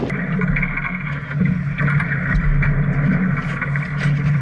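Charter fishing boat's engine running with a steady, even hum, under a few light clicks and knocks from the deck.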